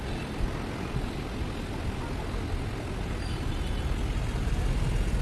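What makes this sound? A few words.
traffic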